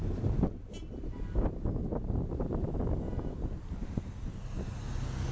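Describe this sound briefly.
Road traffic and the tour bus's own engine heard from its open top deck, a steady low rumble.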